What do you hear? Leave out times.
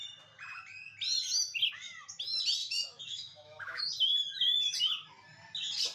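Oriental magpie-robin (kacer) singing without a break: varied whistled phrases and quick trills follow one another closely.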